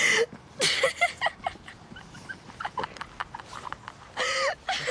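Teenage girl and boy laughing and squealing in a few short, breathy bursts, the loudest near the start and one more about four and a half seconds in.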